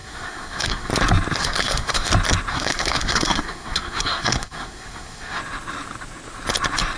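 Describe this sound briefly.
Mountain bike (a Calibre Bossnut) rattling and clattering as it rides down a rough dirt trail, tyres scrabbling over the ground, heard through a poor action-camera microphone.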